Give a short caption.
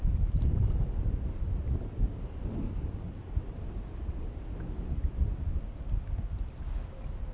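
Wind rumbling on the microphone, rising and falling.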